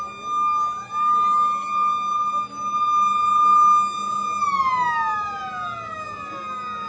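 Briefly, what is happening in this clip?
A siren wailing: it holds a steady high tone.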